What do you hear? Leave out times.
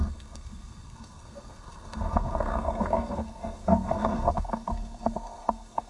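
Muffled underwater sound picked up through an action camera's waterproof housing: water movement over a steady low hum, with several loud knocks and thumps.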